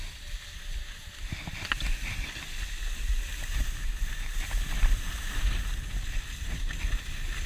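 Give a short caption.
Riding down a packed-snow ski run: a steady hiss and scrape of snow under the moving rider, with low wind rumble on the camera microphone.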